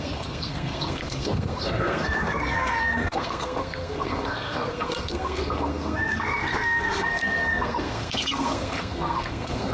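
Domestic chickens clucking, with two longer drawn-out calls, one about one and a half seconds in and one about five and a half seconds in.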